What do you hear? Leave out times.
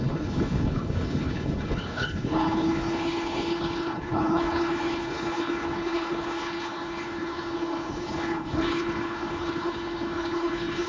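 Western Maryland 2-8-0 Baldwin Consolidation steam locomotive No. 734 blowing its whistle in long blasts, sounding for a grade crossing ahead.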